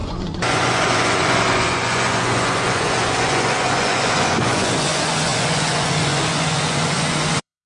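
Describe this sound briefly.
Vehicle engines across a run of short clips.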